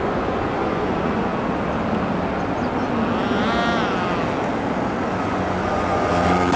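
Steady rush of air around a gliding electric RC flying wing (Combatwing XR) coming in to land. About halfway through its electric motor whines briefly, rising then falling in pitch. Near the end come two loud thumps as the wing hits the grass.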